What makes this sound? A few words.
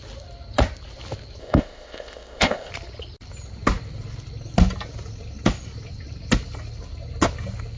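chopping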